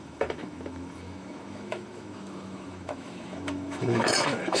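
A few light clicks and taps of the circle cutter and a thin plastic sheet on the work surface, then near the end a loud, brief rattling crackle as the scored plastic sheet is handled and flexed.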